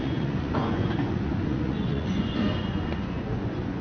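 Steady low outdoor background rumble with no speech, with faint higher tones drifting in about halfway through.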